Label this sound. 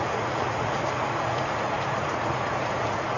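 boiling water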